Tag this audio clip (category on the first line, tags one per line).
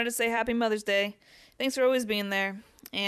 Speech > Solo speech
CasualVoice
EverydayLove
HappyMothersDay
MothersDay
ThanksMom
VoiceOver